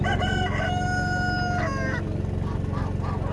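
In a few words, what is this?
rooster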